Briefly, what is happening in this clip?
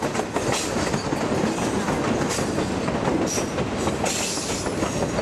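Passenger train running along the track: steady wheel-and-rail noise with the rhythmic clickety-clack of wheels over rail joints and frequent sharp clicks.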